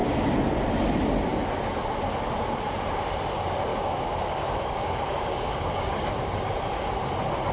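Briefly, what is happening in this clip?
A train running past on the line.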